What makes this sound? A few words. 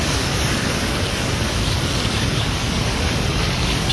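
floodwater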